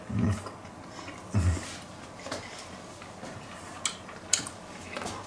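A man chewing a bite of grilled veal chop with his mouth closed: soft, scattered mouth clicks and lip smacks, with two short low hums about a half and one and a half seconds in.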